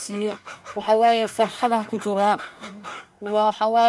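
A woman's voice talking in Somali, in short phrases with brief pauses, and a longer pause about three seconds in.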